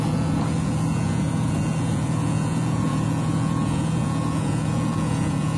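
Steady low hum in the freezer of an LG refrigerator while its twist-tray ice maker runs a cycle after a manual reset.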